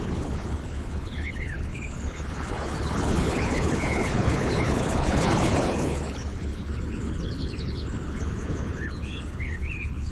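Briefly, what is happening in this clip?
Nature ambience.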